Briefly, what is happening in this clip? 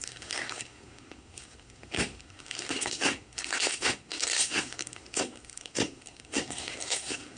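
Crunchy slime full of small foam beads being squeezed and pressed by hand, crackling with quick runs of sharp clicks in bursts, with two short pauses between handfuls.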